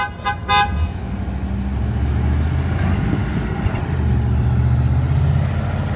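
Three quick horn toots from a UPS package truck, then its engine running with a steady low drone that grows a little louder toward the end.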